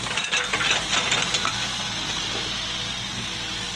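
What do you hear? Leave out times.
Volvo EW145B wheeled excavator's diesel engine running under work as it digs, with a steady hiss over the engine and a few sharp knocks as the bucket and arm move through the soil.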